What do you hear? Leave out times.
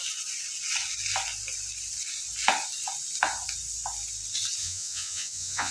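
A spatula scraping and knocking against a frying pan as chopped vegetables and boiled potato are stirred.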